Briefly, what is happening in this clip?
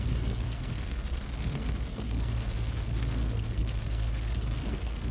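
Heavy rain hitting a moving car's windshield and roof, heard from inside the cabin as a dense, steady patter of drops over the car's low, steady road hum.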